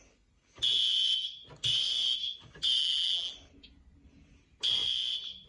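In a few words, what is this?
fire alarm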